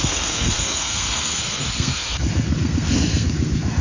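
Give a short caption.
Fish cooking inside a green bamboo tube on a wood fire, hissing steadily as steam and froth escape from the open end.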